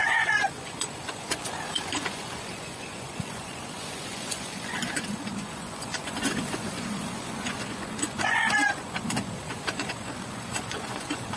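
Two short animal calls, one about half a second in and one about eight and a half seconds in, over scattered light clicks and taps of bicycle parts being handled and fitted at the front wheel.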